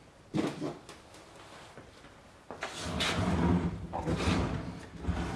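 Handling noises: a single knock about half a second in, then scraping and rustling from about two and a half seconds in as a car headlight assembly is turned around on a wooden workbench by gloved hands.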